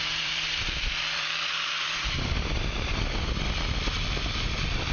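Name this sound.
sharpening machine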